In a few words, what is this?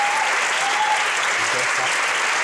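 audience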